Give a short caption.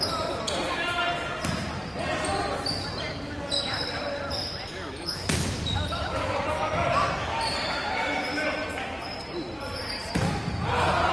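Indoor volleyball rally: repeated sharp smacks of the ball being hit, with voices calling out, echoing in a large gym.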